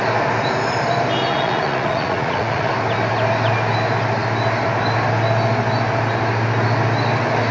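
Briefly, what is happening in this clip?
Diesel engine of an approaching WDP4 locomotive (EMD 16-cylinder two-stroke) droning steadily at a low pitch, slowly growing louder as the train draws nearer.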